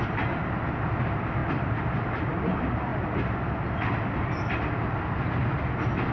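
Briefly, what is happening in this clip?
Argo Bromo Anggrek passenger coaches rolling past during shunting: a steady rail rumble, with the wheels clicking over rail joints at uneven intervals.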